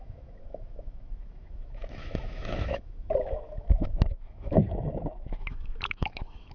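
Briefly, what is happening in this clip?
Underwater noise picked up by a GoPro in its waterproof housing: muffled low rumble and gurgling water with knocks and scrapes of the housing.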